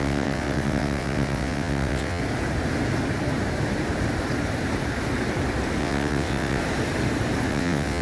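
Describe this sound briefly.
Creek rapids: white water rushing steadily over rocks.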